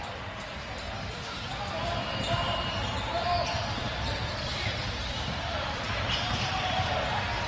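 Basketball game in a large echoing hall: the ball bouncing on the court amid a general hubbub of distant voices.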